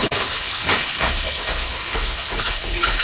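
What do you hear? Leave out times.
Dry rice browning in hot oil in a metal frying pan: a steady sizzle while a metal spoon stirs and scrapes through the grains, with a few sharp clinks of spoon on pan.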